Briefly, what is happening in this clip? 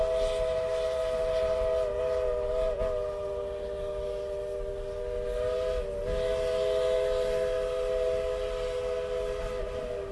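Steam locomotive whistle sounding one long, steady blast, a chord of several notes that wavers briefly in pitch a few times, over the low rumble of the train cars rolling along the track.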